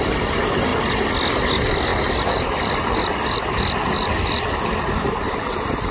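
Outdoor insect sound: a steady high buzz, with a run of short chirps, about three a second, for a few seconds in the middle, over a low rumble.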